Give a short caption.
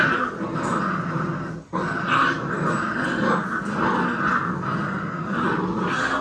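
A litter of bully-breed puppies play-fighting, growling at each other almost without a break.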